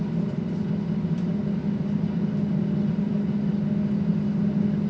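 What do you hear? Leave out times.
Inside a Stadler Regio-Shuttle diesel railcar under way: the steady drone of its underfloor diesel engines mixed with wheel and rail noise.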